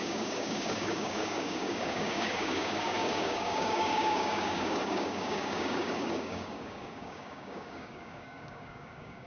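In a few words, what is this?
level crossing bell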